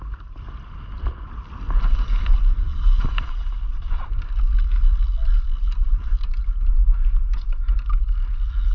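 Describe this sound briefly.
Water rushing and splashing along a pedal kayak's hull, with wind rumbling on the action camera's microphone.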